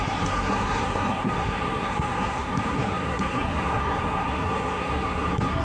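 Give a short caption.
Steady outdoor background of a football training pitch with faint, indistinct voices, broken by a handful of short, sharp knocks of footballs being kicked.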